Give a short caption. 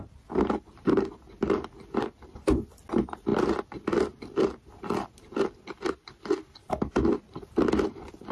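Close-miked chewing of chalk: a steady run of wet, pasty chews with sharp crunchy clicks.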